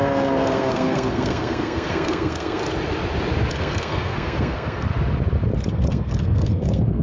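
Boeing 787-8 Dreamliner flying low past on its landing approach: its engine whine falls in pitch as it goes by, then gives way to a fading jet rumble as the airliner moves off down the runway.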